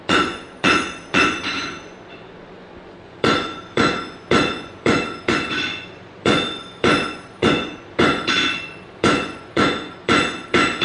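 Blacksmith's hand hammer striking red-hot iron held in tongs on an anvil, each blow ringing. Three quick blows, a pause of about two seconds, then a steady run of blows about two a second: hand forging.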